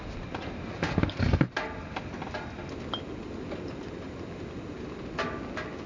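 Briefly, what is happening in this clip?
Irregular knocks and glassy clinks of sake bottles being handled and set down on a hard surface.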